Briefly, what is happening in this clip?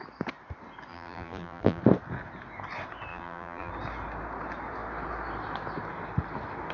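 A border collie handling a plastic frisbee on stone paving: scattered light taps and scrapes of claws and frisbee on stone.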